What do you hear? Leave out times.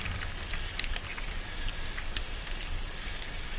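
Steady low wind rumble on a bicycle-mounted action camera's microphone while riding over a snow-covered road, with the faint hiss of tyres on snow and scattered small ticks throughout.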